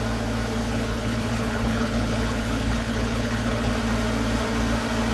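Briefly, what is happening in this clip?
Diesel engine of heavy earthmoving machinery running steadily, its pitch shifting slightly a couple of times.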